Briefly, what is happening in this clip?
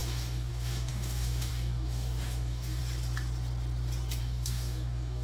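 A steady low hum, with faint crinkling and light ticks of surgical gloves being pulled on over it.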